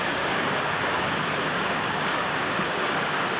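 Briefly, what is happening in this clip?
Heavy thunderstorm rain pouring down, with floodwater running along the street, making a steady, unbroken hiss.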